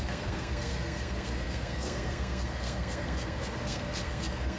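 Knife slicing through a stack of nopal cactus pads held in the hand, a quick run of crisp cuts about three or four a second that thins out near the end.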